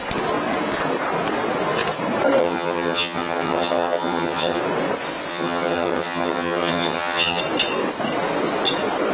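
Small metal parts of an air-rifle regulator clinking and clicking as a pressure gauge is fitted and screwed in: about a dozen scattered light taps, the sharpest about two and a half seconds in and a quick cluster of three near eight seconds, over a steady background noise.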